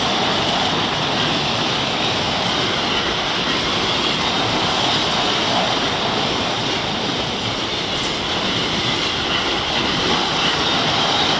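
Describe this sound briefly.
Freight train of double-deck car-carrier wagons rolling past.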